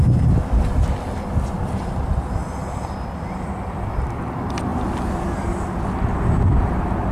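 Small radio-controlled electric airplane's motor and propeller buzzing as it climbs away after take-off, dropping in level about half a second in, with wind rumbling on the microphone.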